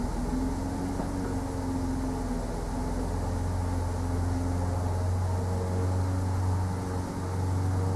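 Steady low hum of room background noise, with no distinct knocks or clicks.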